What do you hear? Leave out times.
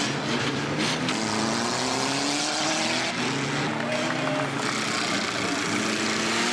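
Engines of several old wrecked autocross cars revving at once, their overlapping notes rising and falling as they drive and ram each other on a dirt track.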